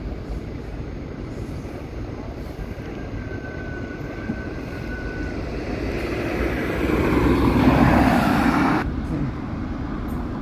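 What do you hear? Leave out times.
Construction-site noise.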